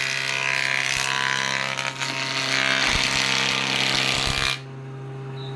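Electric jointer (surface planer) running with a steady motor hum while a board is fed over its cutterhead. A loud, dense cutting noise lasts about five seconds and cuts off suddenly as the board clears the cutters, leaving only the motor hum.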